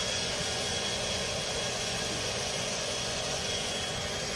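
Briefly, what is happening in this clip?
Steady drone of dryer-vent cleaning equipment running, air driving packed lint out of a clogged dryer duct.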